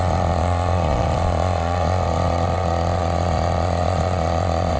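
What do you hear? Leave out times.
Small petrol brush cutter engine on a homemade wheeled cultivator, running steadily under power as it drives the tilling head through the soil.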